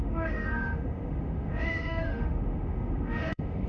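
A domestic cat meowing three times, each a drawn-out call; the third is cut off short.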